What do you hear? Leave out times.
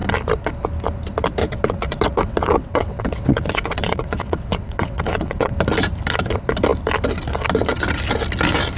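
Wet refractory mix being stirred by hand in a galvanized steel bucket, the stirring rod scraping and clicking against the bucket's sides in a quick, irregular rhythm.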